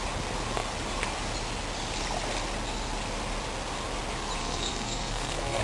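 Steady outdoor hiss at a lake shore, with a faint high chirp about four and a half seconds in and a single low thump near the end.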